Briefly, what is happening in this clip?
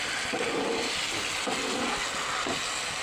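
Metal spatula stirring chicken pieces through a sizzling masala gravy in a pan.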